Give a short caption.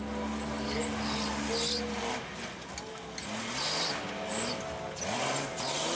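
Off-road vehicle engines revving up and down over and over, in short rising and falling swells, with hissing bursts in between.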